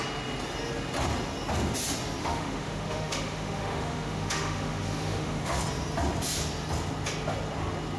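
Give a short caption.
Horizon HT-30 three-knife book trimmer running: a steady motor hum with irregular sharp clunks and knocks from the machine cycling.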